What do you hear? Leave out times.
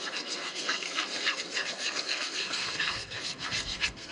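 Wire whisk beating batter in a bowl: fast, steady scraping strokes of the wires against the bowl. A few knocks of a spatula against a frying pan come first.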